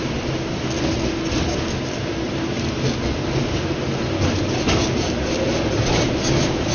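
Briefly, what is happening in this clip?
Inside a 71-619 tram car running along the track: a steady rumble and hum.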